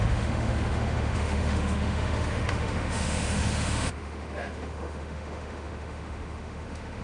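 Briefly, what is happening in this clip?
Diesel engine of a Tiffin motorhome running slowly in reverse under the load of a trailer, a steady low rumble.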